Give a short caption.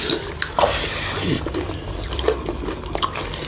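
Forks and spoons clinking and scraping against plates at irregular intervals as two people eat spicy noodles, with the wet sounds of eating.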